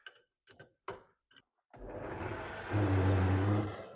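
A few light clicks and knocks as the lathe's tailstock and drill chuck are set, then the small metal lathe's motor starts about two seconds in and runs with a steady hum, dying away near the end.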